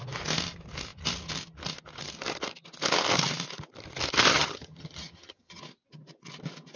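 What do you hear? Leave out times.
Packaging tearing and crinkling as LEGO sets are opened, in three loud spells, with small plastic LEGO pieces clicking and rattling against the table between them.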